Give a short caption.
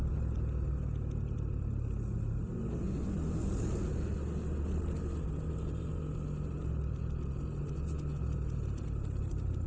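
Yamaha Aerox 155 scooter's single-cylinder engine and CVT running in slow traffic.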